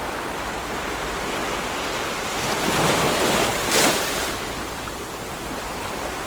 Shimen, New Taipei City - The sound of the waves
25 June, 15:21